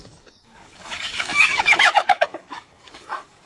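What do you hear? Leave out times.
Spotted hyena calls.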